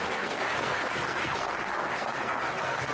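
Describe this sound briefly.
Audience applauding, the clapping starting suddenly and holding steady.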